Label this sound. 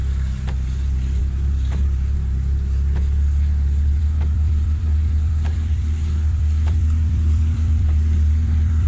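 car engine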